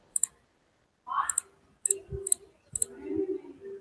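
Computer mouse button clicking: about five quiet, sharp clicks at irregular intervals.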